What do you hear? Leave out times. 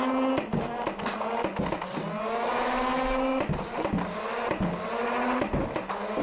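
Nerf Rival Charger MXX-1200 foam-ball blaster firing.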